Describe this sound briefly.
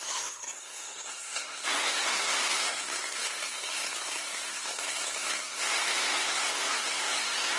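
KingTech K-80F model jet turbine running on the ground at about 120,000 rpm: a steady jet rush with a thin high whine that slides in pitch.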